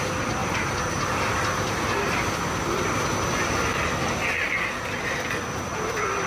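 Horizontal spiral strip accumulator running, steel strip sliding and turning around its roller bed: a steady metallic machine noise with a thin high whine over it, and a brief louder burst about four and a half seconds in.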